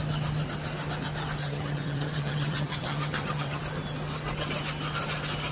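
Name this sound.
pencil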